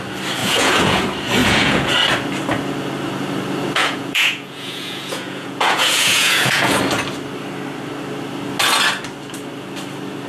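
Kitchen clatter: a roasting pan set down on a wooden cutting board, then a scatter of sharp knocks and clinks of cookware, the loudest about half a second in and near the end. A steady low hum runs underneath.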